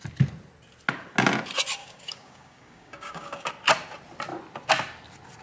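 Sharp clacks and clinks, a dozen or so scattered knocks, some with a short ring, as the black blower shroud of an AMD RX 480 reference graphics card is handled and fitted down over the card's finned heatsink.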